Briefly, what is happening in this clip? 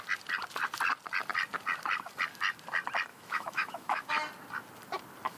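A flock of ducks quacking in a dense run of short, rapid calls. The recording changes abruptly a few times.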